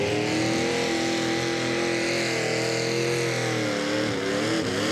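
Mini modified pulling tractor's engine at full throttle under load as it drags the weight sled, its pitch wavering up and down. The sound drops away abruptly near the end.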